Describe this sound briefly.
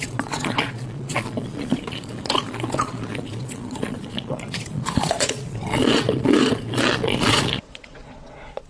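Close-miked mukbang eating: biting and chewing of soft-boiled eggs and other food, with wet mouth clicks and bursts of chewing.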